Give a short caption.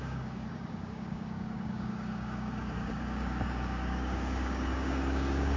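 Engine and road noise heard from inside a slowly moving vehicle: a steady low drone whose pitch shifts up and down as the vehicle speeds up and slows.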